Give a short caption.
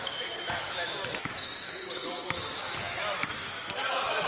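Basketball bouncing on a hardwood gym floor with many short thuds, mixed with players' voices, all echoing in a large gym.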